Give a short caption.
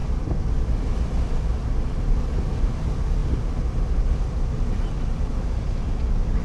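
Wind rushing in through an open car window at driving speed, buffeting the microphone, over the low rumble of the moving car.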